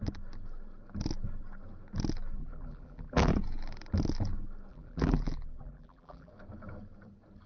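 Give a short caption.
Outrigger canoe paddled hard.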